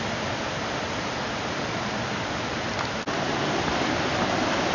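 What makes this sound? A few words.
stream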